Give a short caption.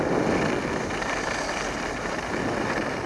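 Skis sliding and carving on groomed snow, a steady scraping rush, mixed with wind buffeting the action camera's microphone.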